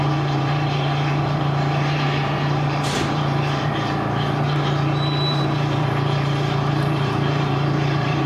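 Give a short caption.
Steady hum of a standing electric commuter train's onboard equipment, heard from inside the train.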